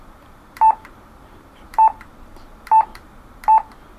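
Yaesu FT-817 transceiver's key beep: four short, identical beeps, about a second apart, as its front-panel buttons are pressed to switch the display to the power/SWR meter.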